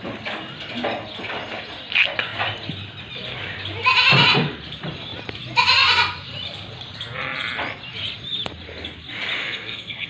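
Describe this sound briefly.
Pathira-breed goat bleating.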